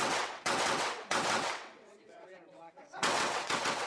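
Rifle shots in rapid succession: a quick string of shots over the first second and a half, a pause of about a second and a half, then another quick string about three seconds in.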